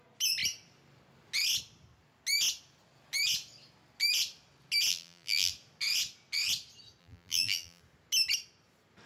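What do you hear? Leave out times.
Lovebird calling.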